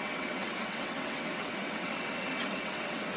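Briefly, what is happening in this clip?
Steady whooshing machine noise with a faint high whine in it, and a few light clicks as the differential parts are handled.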